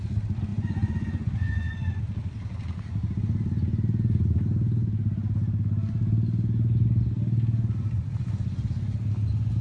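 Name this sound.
vehicle engine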